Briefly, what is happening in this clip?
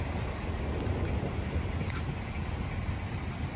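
Thunderstorm ambience: rain with a steady low rumble.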